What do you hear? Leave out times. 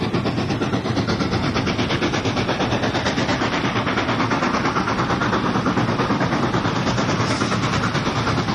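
Frisco 1630, a 2-10-0 steam locomotive, approaching along the track.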